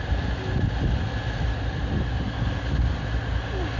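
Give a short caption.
Two coupled diesel multiple units passing on the tracks below, a steady low rumble of engines and wheels on rail with a few sharp clacks.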